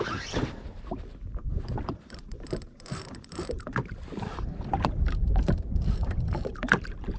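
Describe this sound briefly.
Small waves slapping and lapping irregularly against the hull of a drifting jet ski.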